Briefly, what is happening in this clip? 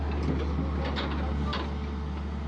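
Tracked excavator's diesel engine running under hydraulic load as the bucket presses on the ground to work the machine back onto its track chain.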